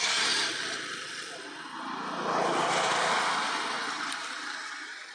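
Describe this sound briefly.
Two motor vehicles passing by one after the other, each rising and fading away.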